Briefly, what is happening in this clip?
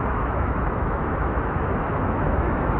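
City street traffic: cars driving past close by, a steady rush of engine and tyre noise picked up by an action camera's unhoused microphone.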